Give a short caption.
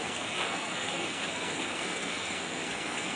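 Steady rushing noise of large electric fans running, with faint voices of people talking underneath.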